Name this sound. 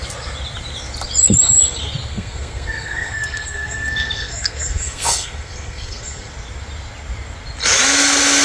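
cordless drill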